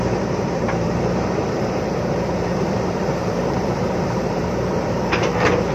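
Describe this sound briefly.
JCB ecoXcellence backhoe loader's diesel engine running steadily under working load while the backhoe bucket digs into a stony hillside. A few sharp knocks of the bucket working the rock stand out above it.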